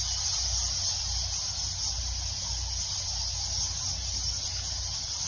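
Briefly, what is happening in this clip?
A huge roosting colony of Geoffroy's rousette fruit bats in a cave, their massed squeaking and chattering blending into a steady high-pitched hiss.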